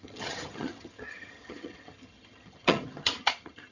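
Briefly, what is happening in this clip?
Plastic door-card poppers being prised out of the door panel of a Mk1 Mazda Eunos Roadster: scattered clicks, scrapes and a short squeak.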